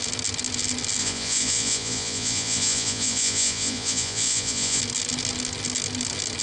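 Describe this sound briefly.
Steady crackling hiss with a low electrical hum underneath, unchanging throughout: the background noise of a live webcam's microphone.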